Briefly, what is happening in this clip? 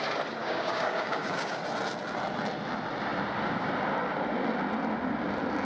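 Swiss Air Force F/A-18C Hornet fighter jet's twin turbofan engines, a loud, steady jet roar as it flies its display overhead.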